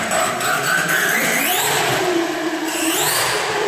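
Electric RC car's motor whining and rising in pitch twice as the car accelerates away over a smooth floor, with a steady hiss of tyre noise.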